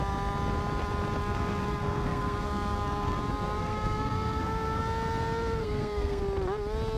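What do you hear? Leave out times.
Yamaha R6 inline-four sportbike engine running at high revs under way, a steady high-pitched note that dips and jumps briefly several times as the rider changes gear, with wind rushing past the microphone.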